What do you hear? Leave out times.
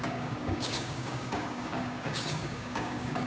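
Chicken nugget production line machinery running.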